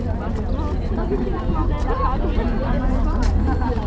Students waiting for the train in the small town of Court-St-Etienne, a friday evening.
Court-St.-Étienne, Belgium